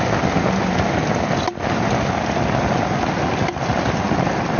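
Heavy rain pouring, with runoff splashing onto wet ground, while a small hatchet chops and scrapes into gravelly mud to dig a drainage channel.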